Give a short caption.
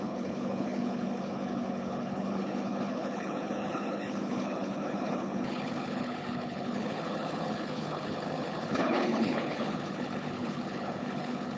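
Diesel engine of a Tata 315E backhoe loader running steadily beside a Mahindra 575 DI tractor.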